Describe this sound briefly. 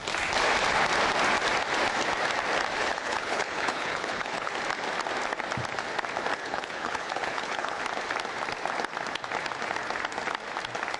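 Audience applauding.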